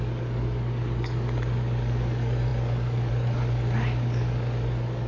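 Steady rushing hiss of a lampworking torch flame melting glass rods, with a constant low hum underneath.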